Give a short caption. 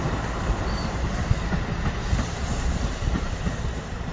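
New Jersey Transit multilevel passenger coaches rolling past and pulling away, steel wheels rumbling and clattering on the rails.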